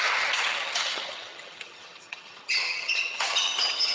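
Clapping in a sports hall dying away over the first couple of seconds, with a few light taps. From nearly three seconds in, badminton shoes squeak sharply on the court floor, mixed with crisp racket strikes.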